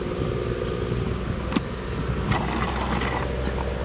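Claas Jaguar 970 self-propelled forage harvester chopping maize: a steady low engine drone with a steady higher hum over it.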